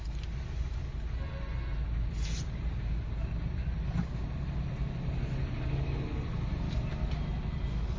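Steady low rumble of a vehicle heard from inside the car's cabin, with a brief hiss about two and a half seconds in.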